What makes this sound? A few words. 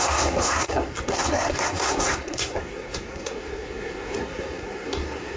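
spoon stirring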